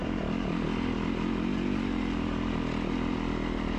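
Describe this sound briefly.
Dirt bike engine running continuously while riding a rough trail.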